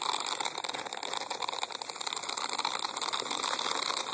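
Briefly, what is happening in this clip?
Small wheels of a rolling pet cart rattling steadily over a paved driveway as it is pulled along.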